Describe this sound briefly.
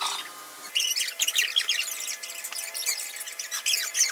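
Rubber unicycle tyres squeaking against a polished hall floor: many short, irregular high-pitched squeaks and chirps as the riders pivot and turn. A faint steady hum sits underneath.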